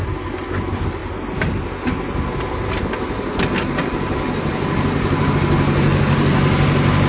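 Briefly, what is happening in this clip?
Diesel engines of a backhoe loader and farm tractors running.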